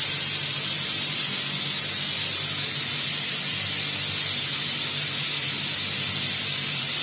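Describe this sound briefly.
Steady, unchanging high hiss with a low hum underneath.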